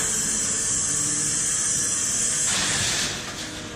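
Scrap-yard crane with a lifting magnet running: steady engine and hydraulic noise with a high hiss, which changes about two-thirds of the way in.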